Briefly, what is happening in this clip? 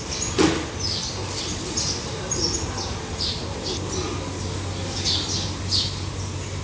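Small birds chirping over and over, short high downward chirps, over a low steady hum.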